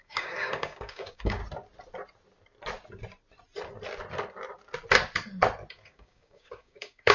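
Cardboard advent calendar door being pried and torn open by hand: irregular scraping, rustling and tearing of paperboard, with a few sharp snaps.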